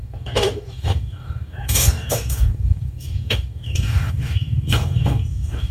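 Scattered light clicks, taps and clinks, the loudest about two seconds in, over a low steady hum.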